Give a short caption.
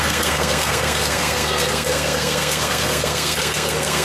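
Water trickling and splashing steadily, over a low steady hum.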